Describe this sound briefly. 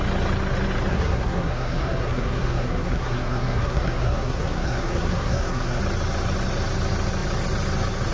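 Car engine idling steadily with the hood open.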